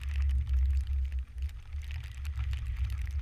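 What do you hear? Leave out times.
Canada geese honking as a flock comes in.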